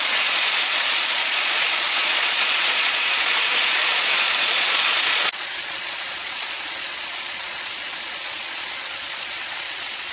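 Thick-cut smoked bacon strips sizzling on a hot electric griddle's ceramic-coated surface set to 425°F: a steady frying hiss that drops suddenly to a quieter sizzle about five seconds in.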